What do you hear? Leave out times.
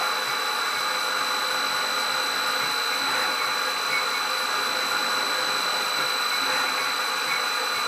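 Hardinge CHNC CNC lathe cutting a 1/2-13 thread in a G76 threading cycle: the spindle, a three-phase motor on a variable-frequency drive, turning at 250 RPM with coolant flowing over the work.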